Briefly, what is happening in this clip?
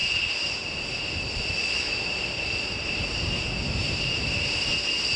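Jet engines of a B-1B Lancer bomber running with a steady high-pitched whine over a low rumble.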